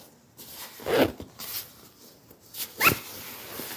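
Two short mews from a kitten, about a second in and near three seconds, with faint rustling of a jacket being handled.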